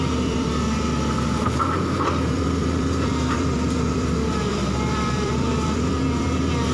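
JCB crawler excavator's diesel engine running steadily under load, with a high hydraulic whine that wavers slightly as the arm works, and a few faint brief cracks of brush giving way.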